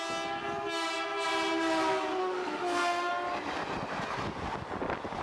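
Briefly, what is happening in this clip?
WAP-4 electric locomotive sounding its horns together in three long blasts as it approaches and passes.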